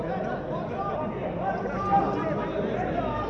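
Several men's voices talking and calling out over one another: untranscribed chatter with no single clear speaker.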